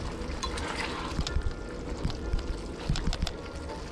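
Cream sauce bubbling in a hot stainless steel skillet, with a spatula knocking and scraping against the pan in a quick run of sharp taps from about one and a half seconds in.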